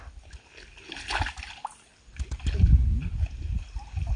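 Muddy pond water sloshing and splashing around a wading man and a large pirarucu (arapaima) tangled in a cast net as it is lifted. Quiet at first, with the louder, deeper sloshing setting in about two seconds in.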